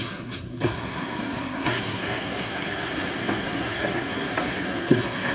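KitchenAid stand mixer switched on about half a second in and running with a steady motor whine as flour is blended into the dough. A few light knocks near the end as the upturned flour bowl is tapped.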